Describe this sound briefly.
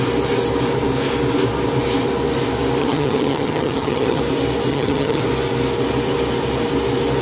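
Airbrush spraying paint in a hobby spray booth: a steady motor hum from the booth's extractor fan and the airbrush compressor, with a fast low pulsing under it and a hiss of air over it.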